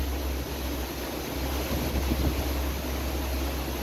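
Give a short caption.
Wind buffeting the microphone as a steady low rumble, over the rush of wind and choppy water around a boat.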